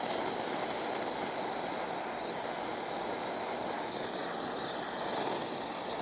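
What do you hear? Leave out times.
Blowtorch flame burning with a steady rushing noise against a steel ball.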